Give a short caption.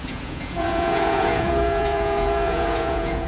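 Caltrain horn sounding a chord of several notes.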